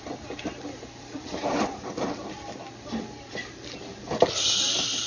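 Plastic wrestling action figures and a toy ladder being handled and knocked about in a toy wrestling ring: scattered light clicks and clacks, with a sharper click about four seconds in followed by a short hiss.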